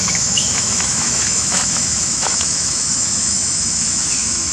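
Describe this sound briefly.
Steady, high-pitched chorus of insects buzzing without a break, over a low hum.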